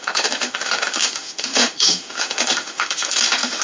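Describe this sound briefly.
Hard plastic shroud panels of a Pro-Form 235 CSX exercise bike being handled and fitted together: a quick, irregular run of plastic clicks, knocks and rattles.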